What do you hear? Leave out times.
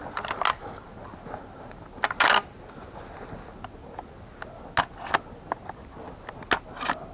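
Irregular sharp clicks and knocks, about a dozen.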